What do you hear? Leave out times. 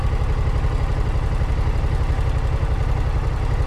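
Yamaha MT-07 motorcycle's parallel-twin engine running at low revs.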